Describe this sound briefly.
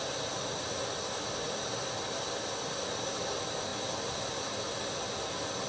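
Single-burner propane camp stove running with a steady hiss, heating a mess tin of water near the boil.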